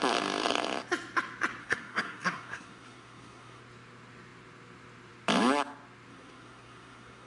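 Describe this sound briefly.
T.J. Wisemen Remote Controlled Fart Machine No. 2 playing recorded fart sounds through its speaker. There are about ten separate farts with short gaps between them; some are long and sputtering with a wavering pitch, others short.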